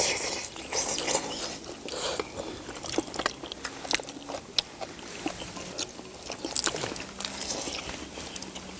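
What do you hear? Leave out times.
Several people chewing and biting into pieces of spicy braised chicken on the bone, with scattered small clicks throughout.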